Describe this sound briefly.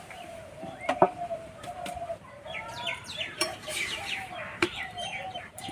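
Backyard birds.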